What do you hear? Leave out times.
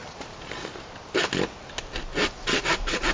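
Small hand saw cutting a dead branch into tripod sections, in quick back-and-forth strokes: a short run.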